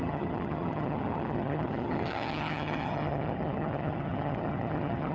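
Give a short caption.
Diesel locomotive engine running loudly as a passenger express train rolls into the station, with steady wheel and rail noise.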